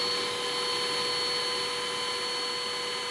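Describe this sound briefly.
Electric drill running for the hole of a boat rod holder. It runs steadily at one pitch, shifting in pitch a couple of times.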